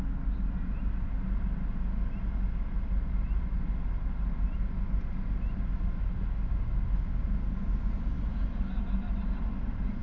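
Steady low rumble with a hum, heard from inside a stopped car, from the car's engine idling.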